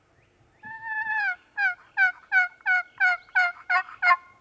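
A hunter's hand-held turkey call yelping: one longer note, then a quick run of about eight short yelps, about three a second, each dropping in pitch. The call is being used to get a gobbler to answer.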